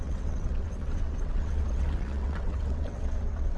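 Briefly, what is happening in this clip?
Off-road SUV driving over a rough dirt track, heard from inside the cabin: a steady, loud, low rumble of engine and tyres on the gravel, with a few light rattles.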